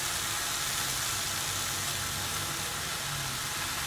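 Besan chilla (gram-flour pancake) sizzling gently on a hot flat iron tawa, its second side cooking after the flip: a steady, soft hiss.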